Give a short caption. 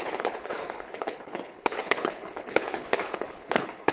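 Many fireworks and firecrackers going off across a town at once: a dense, unbroken crackle of bangs and pops, with sharper, louder cracks standing out here and there.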